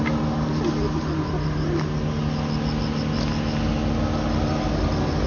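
Insects calling in forest: a steady high-pitched drone with a faint pulsing chirp beneath it, over a low steady hum. There is a single sharp click just after the start.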